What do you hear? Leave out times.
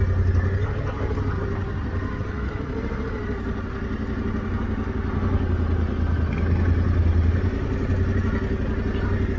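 Motorcycle engine running at a steady speed while riding.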